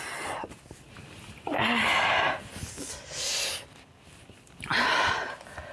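A woman breathing hard through her mouth against the burn of a very hot chilli chip. Two loud, breathy 'haah' blasts come about two seconds in and again about five seconds in, with a hissing breath between them.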